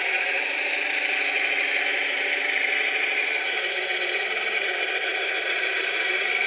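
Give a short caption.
Electric drive motors and gearing of a scale-model Cat 966 wheel loader whining steadily, the pitch wavering a little as it drives and works its bucket, with rattling and scraping of the bucket in loose dirt.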